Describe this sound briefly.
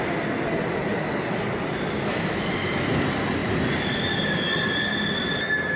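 R32 subway train running past at close range along the platform.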